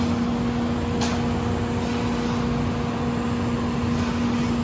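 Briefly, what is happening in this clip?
Anderson Selexx 510 CNC router at work in its drilling program, boring hinge holes with its drill head: a steady machine hum with a constant low tone, and a couple of faint clicks.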